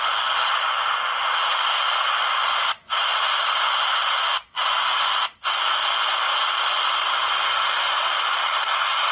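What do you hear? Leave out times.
Shortwave static hissing from the speaker of a Hanrongda HRD-747 receiver. It cuts out briefly about fifteen times as the receiver is stepped from frequency to frequency.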